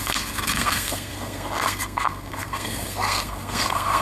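Paper rustling and soft scraping as a paperback book's page is turned, with a few brief swishes, then a hand sliding over the paper to flatten the new page near the end.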